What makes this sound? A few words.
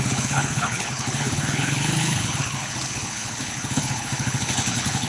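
engine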